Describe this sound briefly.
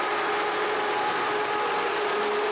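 EP07 electric locomotive and PKP Intercity coaches moving through the station.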